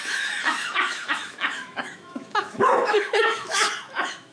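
Dog barking repeatedly in short, separate barks, loudest from about two and a half to four seconds in.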